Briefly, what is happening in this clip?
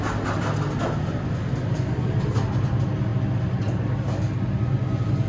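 Montgomery traction elevator car in motion, heard from inside the cab as a steady low hum and rumble.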